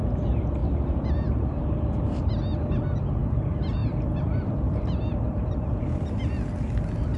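A flock of birds calling over and over, short arching calls several a second, over a steady low rumble.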